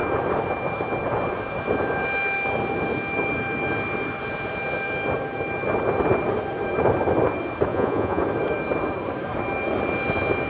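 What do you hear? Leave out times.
Jet airliner on the apron during pushback: a steady high turbine whine over an uneven rumbling noise that rises and falls.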